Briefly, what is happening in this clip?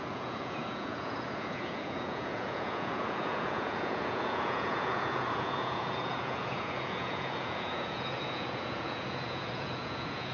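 Airbus A330 twin-engine jet on final approach, its engines a steady noise growing slowly louder as it nears.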